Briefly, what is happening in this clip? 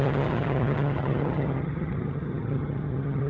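A pack of pro stock race cars running laps together.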